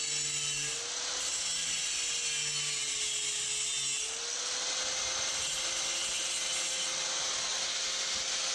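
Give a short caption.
A high-speed handheld power tool cutting away plastic hot enough to burn it. Its motor whine sags a little each time the bit bites and picks up again, under a loud cutting hiss.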